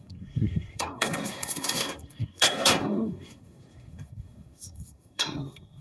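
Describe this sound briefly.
Metal clicking, clanking and scraping as a fuel pump lock-ring tool on a socket extension is pushed down and turned against the fuel pump's lock ring.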